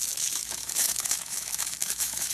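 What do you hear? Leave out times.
Plastic shrink-wrap being peeled and torn off a DVD case: a continuous crinkling and crackling of thin film, with small sharp crackles throughout.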